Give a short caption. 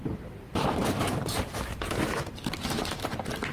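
Paper and card being handled.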